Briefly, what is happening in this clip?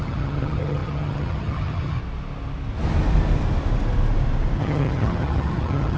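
Street traffic noise with cars passing, under a heavy low rumble.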